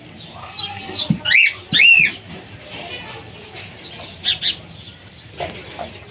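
Bird chirps: two loud, arching chirps about one and a half seconds in, then two shorter, higher ones a little over two seconds later.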